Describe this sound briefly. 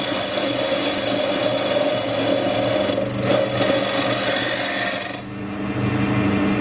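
Wood lathe running with a steady hum while a rasp scrapes against a spinning wooden sphere.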